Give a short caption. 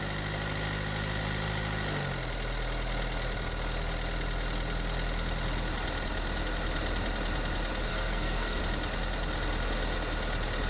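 Mercedes-Benz E250 BlueTec's OM651 four-cylinder twin-turbo diesel running under way, heard from a microphone in the engine bay.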